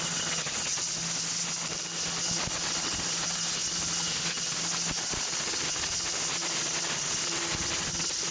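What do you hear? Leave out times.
Battery-powered string trimmer running at a steady speed, its line cutting through thick, overgrown grass.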